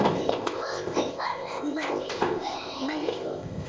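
Young children talking, several high voices with no clear words; a held 'mmm' sound ends just after the start.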